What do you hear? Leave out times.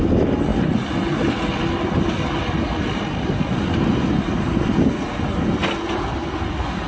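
Heavy diesel engine of an excavator running steadily under work.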